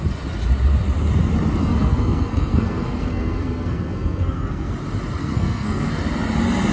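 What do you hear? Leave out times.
Street traffic.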